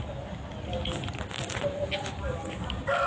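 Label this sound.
rooster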